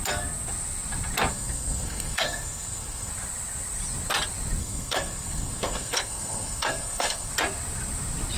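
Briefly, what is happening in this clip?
Ducks quacking now and then over a low steady rumble.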